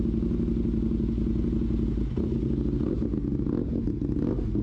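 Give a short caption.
Aprilia V4 motorcycle engine running at a steady idle.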